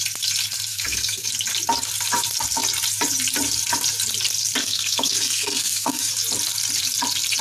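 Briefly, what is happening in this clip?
Garlic cloves sizzling and crackling in hot oil in a nonstick frying pan.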